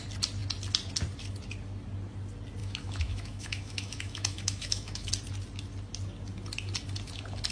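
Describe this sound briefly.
An otter crunching dry kibble: rapid crisp crunches in bouts with short pauses between them, over a steady low hum.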